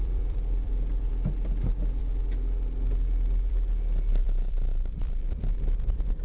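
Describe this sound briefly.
A car driving, heard from inside the cabin.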